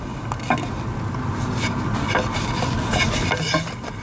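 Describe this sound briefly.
Hand-carved wooden maces cracking ginkgo nut shells against a pebble surface: irregular sharp knocks and cracks in scattered groups, with shell fragments scraping between strikes.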